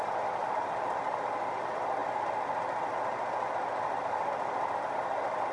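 Steady rushing hum of laundromat machines running, with no breaks or changes.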